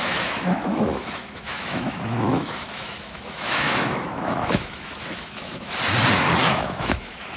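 A foam-laden sponge squeezed over and over by rubber-gloved hands in thick soapy cleaning paste: wet squelching and foam crackle with each squeeze, one every second or two.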